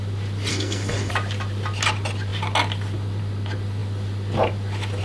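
A handful of small plastic and metal clicks and rattles as the pump block of a Corsair H150i PRO liquid CPU cooler is handled and pressed into place on the processor, over a steady low hum.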